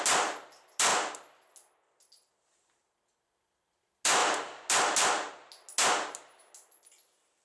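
9mm Glock pistol shots: three quick shots in the first second, a pause of about three seconds, then four more shots in about two seconds. Faint high tinkles follow some of the shots.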